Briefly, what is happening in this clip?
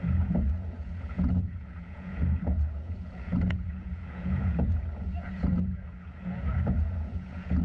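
Double scull under way at about 28 strokes a minute.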